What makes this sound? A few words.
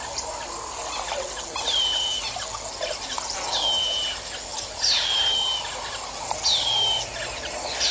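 bird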